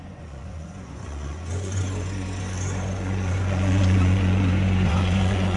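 Compact tractor's engine running, getting steadily louder as the tractor drives closer, its low drone stepping in pitch about two seconds in and again near the end.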